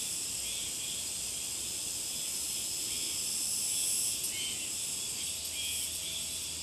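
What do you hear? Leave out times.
Summer insect chorus of crickets and other insects: steady high-pitched chirring with a pulsing shimmer.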